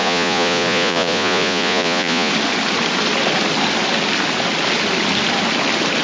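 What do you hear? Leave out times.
Water from small fountain sprays splashing steadily into an ornamental pond.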